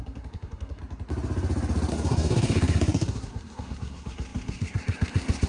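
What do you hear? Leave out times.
1961 Royal Enfield Bullet 350's single-cylinder four-stroke engine running with an even, steady thump.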